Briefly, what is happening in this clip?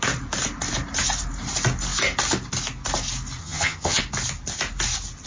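Tarot cards being shuffled by hand.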